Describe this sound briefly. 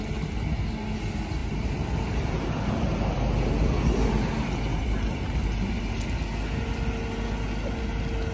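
Kobelco SK200 hydraulic excavator running under load as it digs its bucket through wet mud.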